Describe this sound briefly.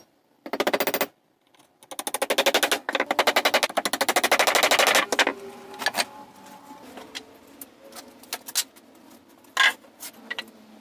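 Cordless AEG impact driver driving screws into pallet timber, in several bursts of rapid clattering with pauses between, and a few single knocks in the gaps.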